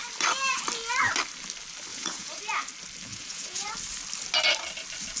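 Cooking on a metal pan over a wood fire: a steady sizzling hiss with sharp clinks of a metal ladle against the pan, the loudest about four and a half seconds in. A few short high chirps sound in between.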